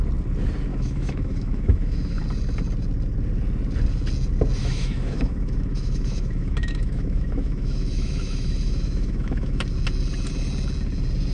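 Small outboard motor running steadily at trolling speed, a low rumble, with a sharp knock about one and a half seconds in.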